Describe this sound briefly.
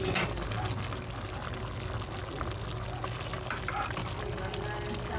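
A pot of chicken feet adobo simmering in its sauce, a steady bubbling hiss. Sharp clinks cut through it.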